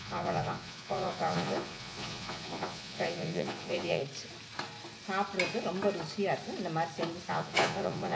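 A steel spoon stirring and scraping an ivy gourd stir-fry around a hot kadai, with the oil sizzling under it: repeated short scrapes of metal on the pan, one after another.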